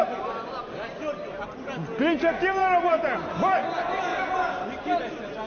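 A referee shouting at two bare-knuckle fighters locked in a clinch, with crowd chatter and other shouts behind.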